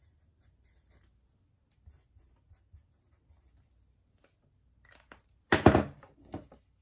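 Small plastic bags of diamond-painting beads and their sticker labels being handled while being labeled: faint light clicks and rustles, then a short, louder rustle about five and a half seconds in and a smaller one right after.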